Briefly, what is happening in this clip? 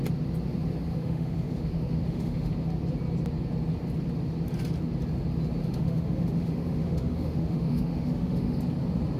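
Steady cabin drone of an airliner taxiing with its jet engines at idle, heard from inside the cabin: an even low hum over a rumble.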